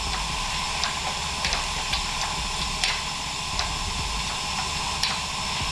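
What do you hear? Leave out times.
Steady mechanical running noise with a constant mid-pitched whine, broken by a handful of sharp metal clicks, as a Subaru flat-four engine hanging on hoist chains is lifted out of the engine bay.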